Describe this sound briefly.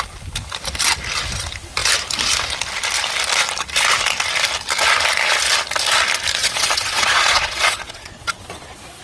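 Snail shells clattering and scraping against a metal wok as they are stirred with a metal spatula, in rattling stretches with sharp clicks.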